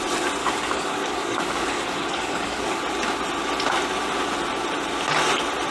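Onions and sliced mushrooms sizzling gently in hot olive oil in a stainless steel pan, a steady hiss. A few light clicks, then a sharper knock about five seconds in.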